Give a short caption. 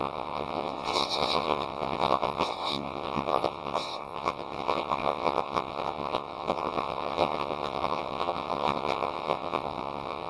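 Wood fire crackling steadily, a dense run of small pops.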